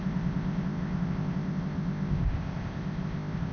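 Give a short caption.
BMW M240i's 3.0-litre turbocharged B58 inline-six running at a steady cruise, over tyre and road noise.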